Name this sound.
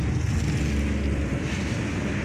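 bus engine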